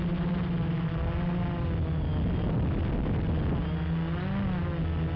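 Gaui 330X quadcopter's electric motors and propellers buzzing in flight, the pitch sliding up and down as the throttle changes, with a brief rise about four seconds in.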